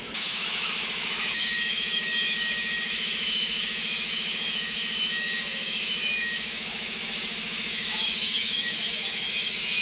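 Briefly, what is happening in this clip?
Compressed-air paint spray gun hissing as paint is sprayed onto a mini bus body, mostly in long steady passes.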